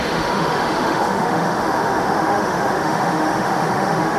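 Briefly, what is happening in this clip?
Two Bernzomatic TS4000 propane torches burning steadily into a small crucible melting kiln: a continuous, even rushing hiss.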